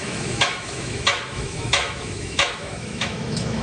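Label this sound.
hammer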